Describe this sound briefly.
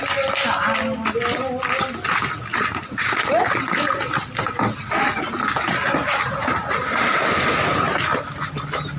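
Indistinct voices of people talking in short spells, with scattered knocks and rustles from potted fruit plants in grow bags being handled and loaded.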